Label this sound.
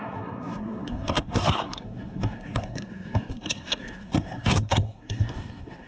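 gunshot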